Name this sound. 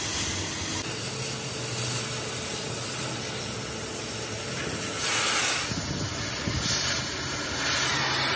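cutting torch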